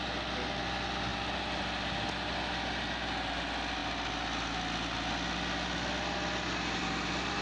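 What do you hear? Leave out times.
Massey Ferguson 375 tractor's diesel engine running steadily while it pulls a spring-tine cultivator through the soil.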